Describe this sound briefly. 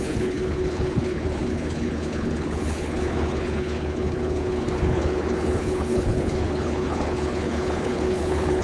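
Skis sliding and scraping over packed snow, a steady rumbling hiss with a constant low hum running through it.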